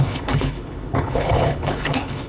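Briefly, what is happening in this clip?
A tape-runner adhesive dispenser laying adhesive along the edges of a card panel: a series of short whirring strokes, each starting or ending with a sharp click.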